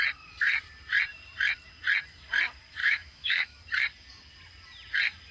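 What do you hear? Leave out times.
Toco toucan calling.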